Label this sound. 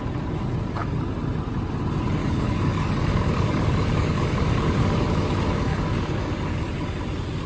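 diesel engine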